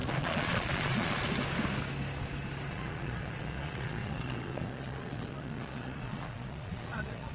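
A horse's hooves splashing through shallow water as it canters out, the splashing dying away about two seconds in. A steady low hum runs underneath.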